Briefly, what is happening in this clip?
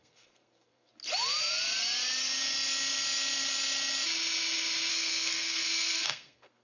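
Small electric drill run in two bursts.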